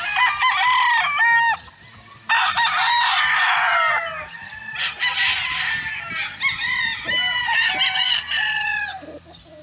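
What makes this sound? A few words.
rooster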